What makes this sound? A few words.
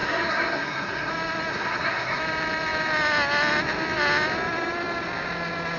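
quadcopter drone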